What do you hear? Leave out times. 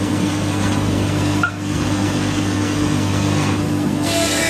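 Axminster planer thicknesser running with a steady motor hum, planing edge-grain cutting board blanks of hardwood in several passes.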